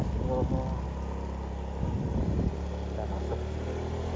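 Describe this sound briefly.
Motorcycle engine running steadily at cruising speed while riding along a road.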